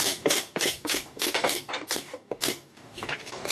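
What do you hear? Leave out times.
Pneumatic nail guns firing nails into wooden formwork boards: many sharp clacks, singly and in quick runs.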